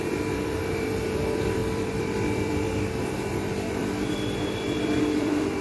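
A steady hum with a few faint steady tones above it, unchanging throughout.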